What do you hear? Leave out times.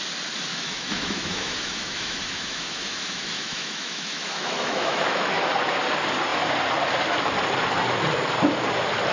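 Water rushing and splashing down a body slide's tube and funnel bowl, a steady noise of running water.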